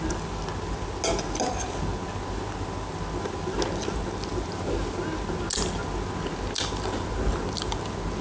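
A person eating bread, biting and chewing, with a few sharp clinks of a metal spoon against a glass bowl.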